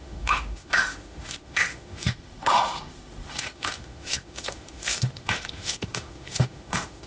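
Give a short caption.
Hands squeezing, pressing and folding slime, giving quick runs of sharp, sticky pops and crackles, broken by a couple of short pauses.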